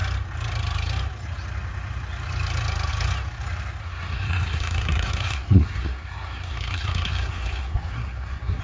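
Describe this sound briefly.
Eicher 557 tractor's diesel engine running steadily while pulling a soil leveller, heard from a distance as a low drone.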